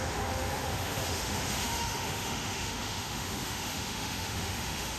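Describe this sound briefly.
City street traffic rumbling steadily.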